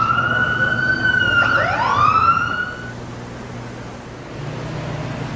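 Emergency-vehicle siren wailing on a city street: one wail rises at the start and holds, a second overlapping wail climbs about a second in, and the sirens stop about two and a half seconds in.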